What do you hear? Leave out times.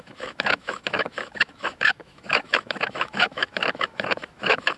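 Bow drill for friction fire: the wooden spindle rubbing in the hearth board as the bow is sawn rapidly back and forth, a fast, even rhythm of strokes, smoking as it heats the hearth toward an ember.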